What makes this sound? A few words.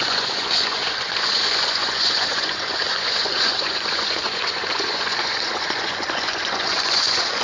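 outdoor ambience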